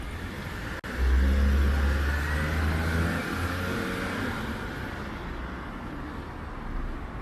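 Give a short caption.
Street traffic.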